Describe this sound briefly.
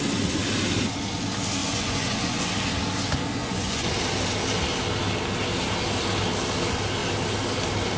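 Pork and beef pieces with onions and spice powder sizzling as they fry in a non-stick pot, stirred constantly with a spatula so the masala does not stick, over a steady hum.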